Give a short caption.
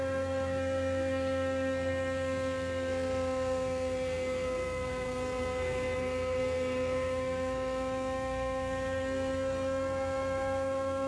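Rexroth A4VG125 axial-piston hydrostatic pump running on a hydraulic test stand at about 1,780 rpm.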